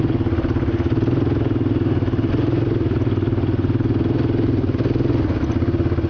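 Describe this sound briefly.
Yamaha ATV engine running steadily under load while riding a dirt trail, its pitch rising and dipping slightly with the throttle.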